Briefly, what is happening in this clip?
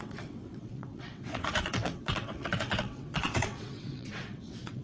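Typing: several short bursts of light clicks with pauses between.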